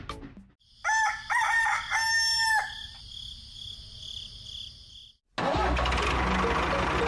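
A rooster crowing once, cock-a-doodle-doo, about half a second in. Near the end a loud, steady noise with a low hum starts abruptly.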